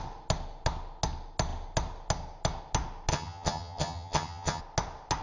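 Hammer steadily tapping a metal part that is held upright on an engine crankcase, about three blows a second, each strike with a short metallic ring.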